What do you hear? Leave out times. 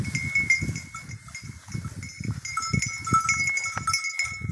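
Two bulls sparring with horns locked, shoving head to head: low irregular huffs and scuffling throughout.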